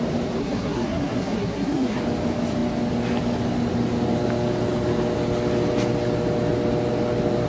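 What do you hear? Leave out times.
Steady hum and whir of running reef-aquarium equipment such as the pumps, unchanging throughout.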